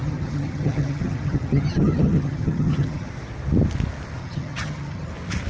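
Wind buffeting the microphone in uneven gusts, with a brief high chirp about one and a half seconds in.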